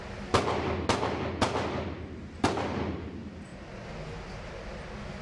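Four handgun shots echoing in an indoor range: three about half a second apart, then a fourth about a second later, each ringing off the walls, over a steady ventilation hum.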